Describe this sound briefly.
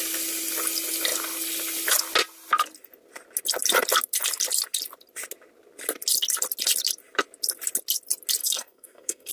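Raw fish fillets being rinsed by hand in a stainless steel bowl in a sink: tap water runs in two short spells, with irregular splashes and handling noises in between.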